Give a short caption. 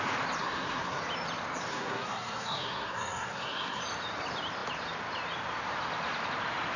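Steady outdoor background noise with scattered short bird chirps.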